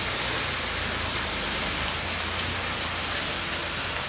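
A heavy multi-axle dump truck's diesel engine idling close by: a steady low rumble under a broad hiss.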